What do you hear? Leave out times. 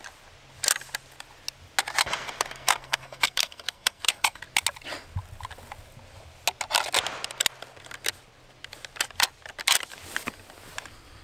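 Many sharp metallic clicks and clacks as cartridges are pushed into a Swiss K31 straight-pull rifle and its action is worked.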